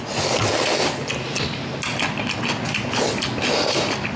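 Cold naengmyeon noodles being slurped in one long hiss for about the first second, followed by rapid, irregular wet clicks of chewing.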